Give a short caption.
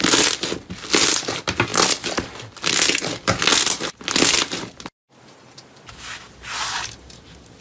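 Slime being pressed and squeezed by hand, crackling and popping as air pockets burst.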